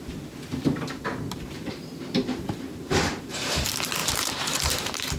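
Baking paper crinkling and rustling as a knife slides under a chocolate-topped bar to lift it onto a plate, starting about two and a half seconds in. A light knock comes about half a second in.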